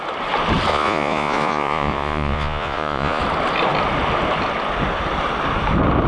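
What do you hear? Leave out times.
Wind gusting on the microphone in loud rumbling surges, over small waves washing and lapping in the shallows.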